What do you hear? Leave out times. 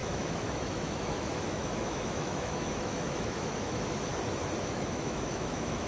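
Steady machine noise of a running milk bottling line, its conveyors and packing machines giving an even hum with a faint high whine.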